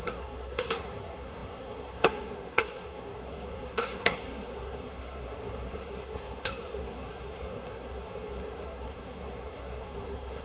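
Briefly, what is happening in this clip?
Sweet potato balls deep-frying in oil with a steady sizzle, over a faint steady hum.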